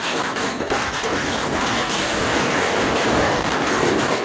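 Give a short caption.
A string of firecrackers going off: a dense, continuous crackle of rapid small bangs that starts suddenly and holds steady.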